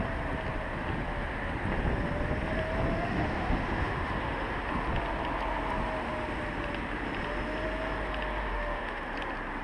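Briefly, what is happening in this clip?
Electric scooter on the move: a thin motor whine rises and falls in pitch as it speeds up and slows.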